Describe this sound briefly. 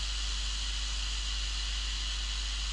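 Hot air rework station blowing a steady hiss of hot air onto a hard drive controller board to melt the solder and lift off the controller chip.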